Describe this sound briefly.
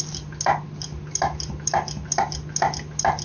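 Volkswagen Golf 5 tailgate release button being pressed over and over.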